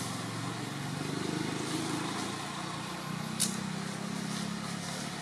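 A motor vehicle's engine running, a low steady hum that swells twice, with a single sharp click about three and a half seconds in.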